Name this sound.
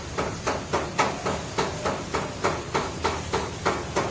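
ticking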